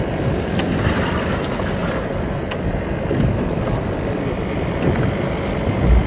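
Wind buffeting the microphone over water lapping against a small fishing boat at sea, with no engine running. A few faint clicks and one low thump about five and a half seconds in.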